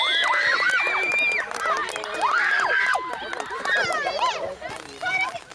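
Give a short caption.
Young girls shouting and cheering together as a goal is celebrated, many high voices overlapping at once.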